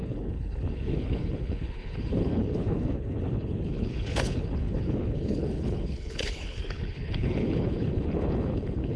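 Wind buffeting the microphone in a steady low rumble, as from fast movement on a mountainboard, with two sharp knocks about four and six seconds in.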